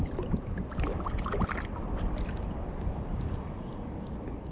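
Shallow sea water lapping and sloshing right at the microphone, with low wind rumble; a few faint sharp ticks in the second half.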